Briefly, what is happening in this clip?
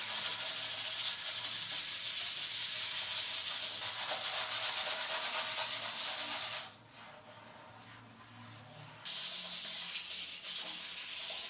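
Hand sanding with P220 aluminium-oxide waterproof sandpaper over a dried cement wall-putty relief: a steady, fast scratchy rubbing.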